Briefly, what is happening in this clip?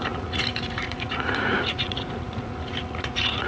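Small metal clicks and light scrapes as the snap ring (E-clip) is worked off a 700R4 transmission's 2-4 band servo and its apply pin is pulled out. A faint steady hum runs underneath.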